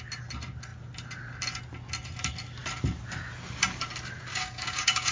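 Small metal clinks and clicks of washers and nuts being fitted onto a toilet tank's bolts by hand, coming faster in the second half, with one dull knock about two and a half seconds in.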